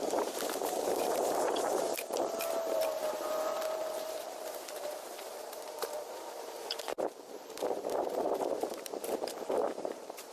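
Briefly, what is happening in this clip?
Hand-tool brush work: branches snapped and cut, with sharp cracks and clicks, and brush scraping and rustling as it is dragged and piled onto a hugel bed.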